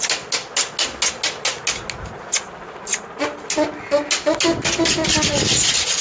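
Goat kids' small hooves tapping quickly on a hard floor, a rapid run of sharp clicks about three to four a second. A faint voice-like sound rises and falls in the middle.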